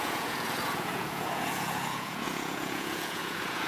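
Motor vehicle engine running nearby, a steady low hum over outdoor background noise that grows a little louder near the end.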